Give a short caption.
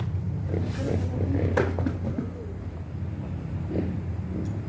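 A steady low mechanical hum with scattered clinks and knocks of tyre work as a wheel is handled on a shop floor.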